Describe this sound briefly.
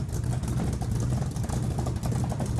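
A loud motor-vehicle engine running at a steady pitch with a rapid, even firing pulse.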